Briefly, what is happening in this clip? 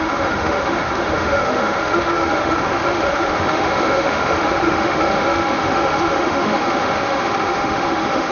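ProtoTRAK SLX CNC lathe running with its spindle turning, the tool cutting along a metal bar on the first roughing pass.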